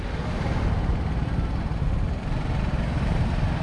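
Motorcycle running steadily at riding speed, mixed with wind rushing over the microphone, heard from the back of the moving bike.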